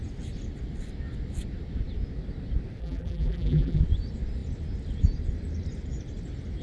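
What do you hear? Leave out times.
Outdoor riverside ambience: a low, uneven rumble, with small birds chirping faintly now and then.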